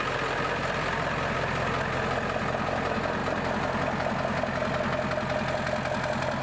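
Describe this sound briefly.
1997 Ford F-350's 7.3-litre Power Stroke turbo-diesel V8 running steadily at idle.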